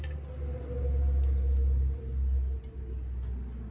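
Small metal hardware clinking a few times as a nut is hand-tightened onto a bolt in the front suspension, with light metallic rings. A loud low rumble runs underneath and swells about a second in.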